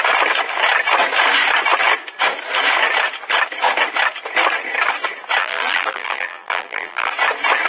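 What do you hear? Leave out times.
Shovels digging at a distance.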